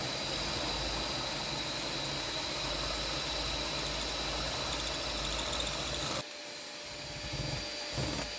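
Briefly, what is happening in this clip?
Cordless drill with a half-inch masonry bit boring through G-10 fiberglass laminate while a shop vacuum runs beside the hole to pick up the dust.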